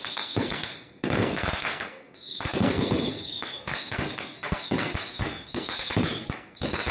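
Many fireworks and firecrackers going off at once: rapid, overlapping bangs and crackling, with short lulls about one and two seconds in.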